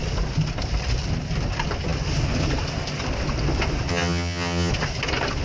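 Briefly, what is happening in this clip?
A Jeep's engine and drivetrain rumbling low, heard from inside the cabin as it drives slowly through wet mud, with scattered clicks and knocks.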